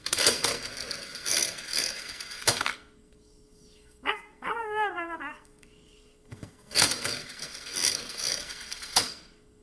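Toy mini Jumbo Slot machine played twice: each lever pull sets the reels whirring and clattering for about two and a half seconds, and each spin stops with a sharp click. Between the spins comes a wavering puppy-like whine, and near the end a quick run of short yips.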